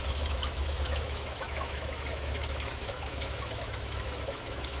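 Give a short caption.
Water steadily trickling and pouring into a koi holding vat.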